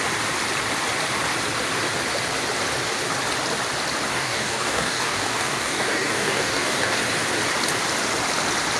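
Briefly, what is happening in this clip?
Shallow, clear stream running steadily over stones and gravel, a continuous rushing ripple of water.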